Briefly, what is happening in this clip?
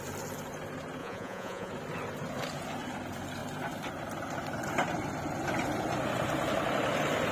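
Diesel engines of a JCB backhoe loader and John Deere tractors running steadily while the backhoe digs and loads earth, with a few sharp knocks.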